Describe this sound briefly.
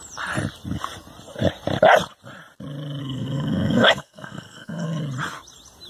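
A dog growling at its own reflection in a mirror, which it takes for another dog.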